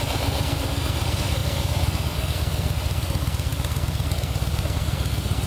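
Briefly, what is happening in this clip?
2008 Harley-Davidson Heritage Softail Classic's 1584 cc air-cooled V-twin idling steadily with a low, even pulse.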